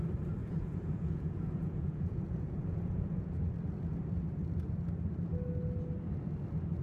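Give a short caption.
Cabin noise of an Airbus A321 at takeoff thrust, heard from a window seat over the wing: the steady low roar of the engines and airflow as the plane lifts off and climbs out.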